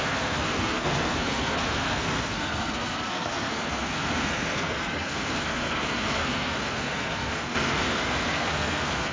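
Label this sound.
rain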